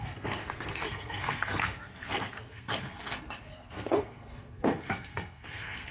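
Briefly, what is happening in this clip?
Scattered clinks and knocks of steel dishes, tumblers and plates being handled and set down on a concrete floor.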